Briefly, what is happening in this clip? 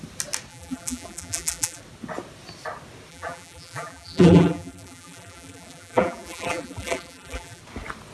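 Hands mixing soft butter dough and flour in a bowl: scattered light clicks and handling noises.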